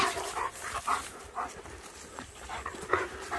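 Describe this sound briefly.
German shepherd dogs panting close by in short, irregular breaths, with scattered rustles and knocks from movement through long grass.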